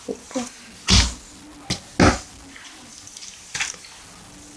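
A few brief, quiet rustles and taps from handling plastic-wrapped paperback books, spaced a second or more apart.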